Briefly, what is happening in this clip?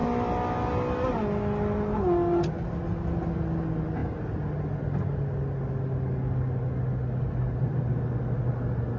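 Ferrari 458 Speciale's V8 through a catless Fi Exhaust race-version valvetronic system, heard from inside the cabin: it accelerates through the gears.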